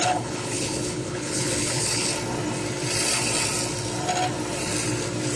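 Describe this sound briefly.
Lathe motor running with a steady hum while a hand-held turning tool cuts a spinning resin pen blank, making a continuous scraping sound as shavings come off.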